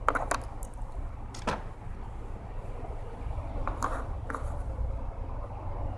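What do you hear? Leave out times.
Dice rattling as they are shaken between cupped hands: irregular sharp clicks, a few close together.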